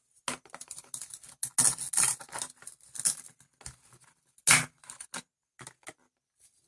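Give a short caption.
Plastic toy food and toy kitchen pieces being handled, with irregular clicks, knocks and scrapes on a hard tabletop in bursts with short pauses. There are short ripping sounds as the cut-apart toy food is pulled apart at its hook-and-loop joins.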